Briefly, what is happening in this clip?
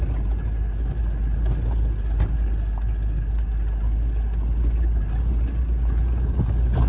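Vehicle engine running at low speed with a heavy low rumble while driving over a rough, rocky dirt road, with occasional knocks and rattles as it jolts over stones and ruts.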